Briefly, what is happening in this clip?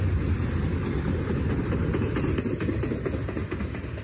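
Double-stack container train rolling past.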